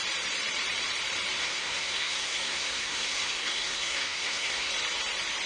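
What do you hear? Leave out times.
Band sawmill running steadily, its blade sawing lengthwise through a teak log.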